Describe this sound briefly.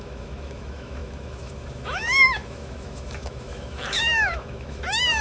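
Young kitten mewing: about fifteen short, high calls that rise and fall in pitch, coming in clusters, over a low steady rumble.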